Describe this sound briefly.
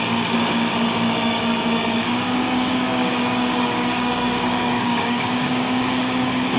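Massey Ferguson 385 tractor's diesel engine running steadily with a constant drone while it drives the hydraulics of a tractor-mounted backhoe excavator that is digging.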